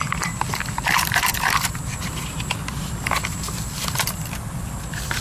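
Scattered sharp clicks with a short rattling cluster about a second in: fishing tackle and corn bait being handled while baiting up.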